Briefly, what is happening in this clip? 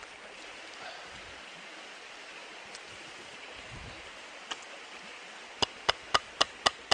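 A wooden baton knocking on the back of a Leatherman multitool blade to split a green grand fir stick: a few scattered knocks.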